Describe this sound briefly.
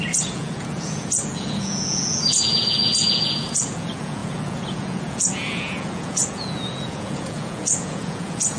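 Birds chirping.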